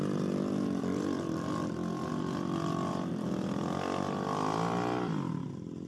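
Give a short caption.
Several small motorcycle engines revving hard on a muddy climb, their pitch rising and falling over and over.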